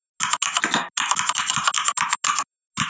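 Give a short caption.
Typing on a computer keyboard.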